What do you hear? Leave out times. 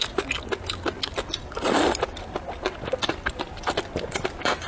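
Close-miked eating of noodles: many quick wet chewing clicks and mouth smacks.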